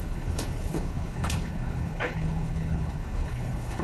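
Four light taps of a paintbrush working paint onto a stretched canvas, spread over the first two and a half seconds, over a low steady hum.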